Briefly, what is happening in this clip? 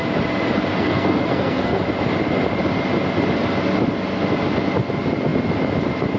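Tow boat's engine throttling up from idle.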